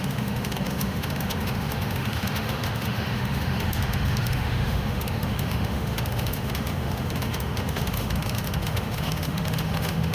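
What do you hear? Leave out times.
Steady rain falling, with many small, sharp drop ticks over an even hiss and a low, steady hum underneath.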